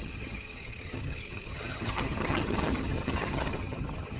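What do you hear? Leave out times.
Mountain bike riding down a dirt singletrack: knobby tyres rolling over dirt and the bike rattling.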